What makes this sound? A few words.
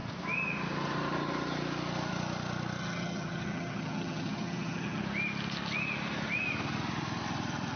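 vehicle engine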